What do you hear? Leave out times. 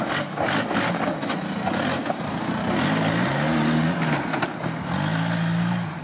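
Off-road trial buggy's engine revving up and down as it crawls and climbs over rock, its pitch rising and falling again and again.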